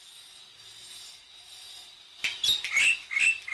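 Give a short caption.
Black-winged myna (jalak putih) singing loudly.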